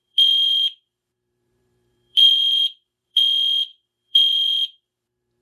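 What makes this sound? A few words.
fire alarm horn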